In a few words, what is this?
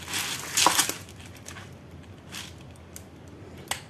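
plastic film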